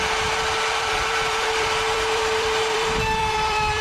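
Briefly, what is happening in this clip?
Table-mounted wood router spins up with a quickly rising whine and runs at a steady high pitch while a board is pushed across it, cutting into the wood.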